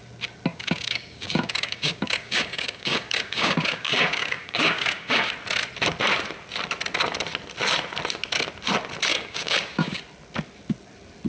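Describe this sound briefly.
A sheet of paper being folded, creased and cut with scissors: irregular snips and crinkling rustles, with some sharper clicks.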